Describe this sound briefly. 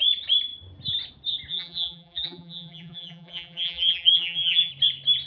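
A group of ducklings peeping continuously: rapid, high-pitched, repeated calls, several overlapping at once, easing off for a few moments now and then before picking up again.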